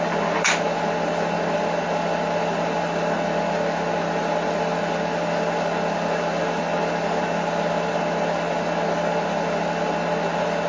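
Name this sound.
room hum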